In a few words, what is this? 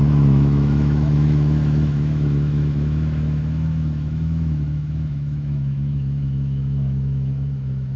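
car engine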